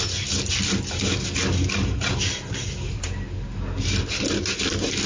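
Boiled potato being grated on a stainless-steel box grater: faint, repeated rasping strokes, with a brief pause about three seconds in.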